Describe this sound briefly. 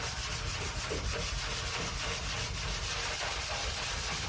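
Hand block sanding of 2K high build primer on a car fender with 400-grit paper: quick back-and-forth rubbing strokes.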